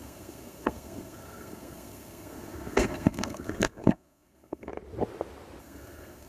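Footsteps and gear moving on a dry forest floor: a single sharp snap about half a second in, then a quick run of loud snaps and knocks about two and a half to three and a half seconds in. The sound cuts out completely for a moment before a few fainter clicks.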